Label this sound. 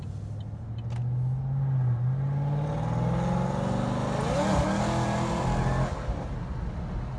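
car engine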